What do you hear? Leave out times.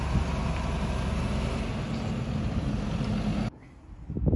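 Fendt 720 Vario tractor's six-cylinder diesel engine running steadily under load while pulling a plough, growing louder as the tractor draws near.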